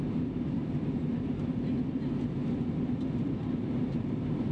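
Steady cabin drone of a British Airways Airbus A320 in flight, the engines and rushing airflow heard from inside the cabin as a deep, even roar.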